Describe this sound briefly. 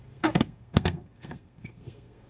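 Handling noise from gloved hands moving an antique doll: on and off, cotton gloves rustle against its lace dress, with sharp clicks and knocks as its jointed arms and legs are moved.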